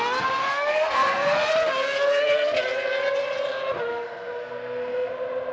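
Racing car engine at full throttle, accelerating up through the gears: the pitch climbs, drops at each upshift about once a second, four times, then holds a steadier, slightly quieter tone.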